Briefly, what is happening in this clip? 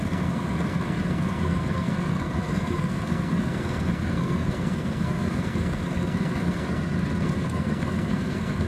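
Kubota DC105X rice combine harvester running steadily while cutting and threshing rice, its diesel engine and machinery making a continuous drone.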